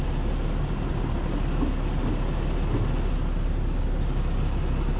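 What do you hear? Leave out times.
Heavy truck's diesel engine running steadily at low speed, heard from inside the cab.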